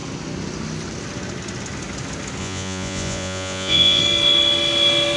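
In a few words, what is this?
traffic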